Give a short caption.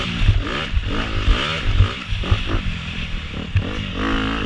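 Motocross dirt bike engine ridden hard, heard from on the bike, its note rising and falling over and over as the rider revs out and backs off through the track's jumps and turns.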